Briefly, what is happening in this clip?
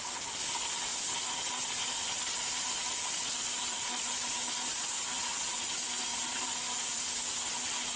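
ORPAT mixer grinder with a stainless steel jar running continuously, grinding its contents at one steady speed: a constant motor hum under a loud high hiss.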